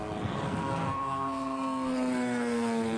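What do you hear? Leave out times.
Radio-controlled model aerobatic plane's motor and propeller droning in flight.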